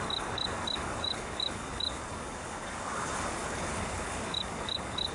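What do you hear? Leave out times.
Cricket chirping.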